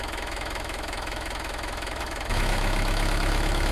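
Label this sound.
diesel engine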